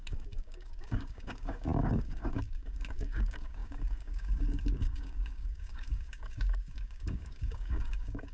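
Muffled underwater audio from a diving camera: a steady low rumble of water moving around the camera housing, with scattered clicks and knocks and a louder surge about two seconds in.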